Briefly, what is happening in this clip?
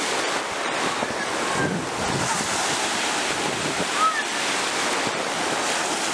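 Sea surf breaking and washing through the shallows, a steady rush of waves.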